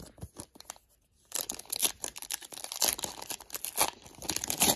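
A trading-card pack wrapper being handled and torn open: a few light clicks at first, then from about one and a half seconds in, steady crinkling and tearing of the wrapper.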